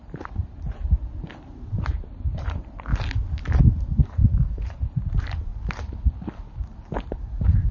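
Footsteps on a paved pavement: a run of irregular short steps and clicks over a low rumble that swells about halfway through.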